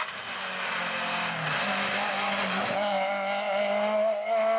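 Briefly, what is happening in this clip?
Rally car engine running hard as the car passes at speed.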